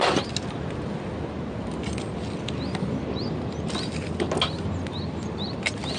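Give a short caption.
Wood campfire crackling and popping in a steel fire-pit grill, with scattered sharp snaps.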